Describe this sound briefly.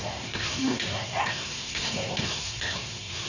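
Food sizzling in a frying pan while a utensil stirs it.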